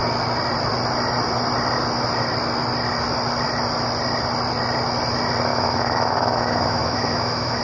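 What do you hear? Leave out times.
Night-time crickets trilling steadily in a high, even chorus.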